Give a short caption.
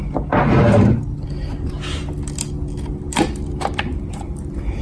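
Scattered clicks and knocks of metal being handled as a piston in a ring compressor is worked by hand into a cylinder bore of a Yanmar 3JH3E diesel block.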